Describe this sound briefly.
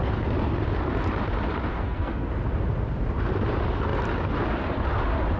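Dense fireworks barrage launched from the Taipei 101 skyscraper: a continuous rumble of many overlapping bursts.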